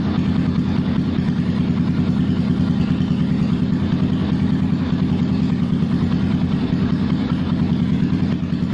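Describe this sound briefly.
Yamaha FZ-series motorcycle's single-cylinder engine idling steadily through an aftermarket slip-on exhaust with its silencer insert removed.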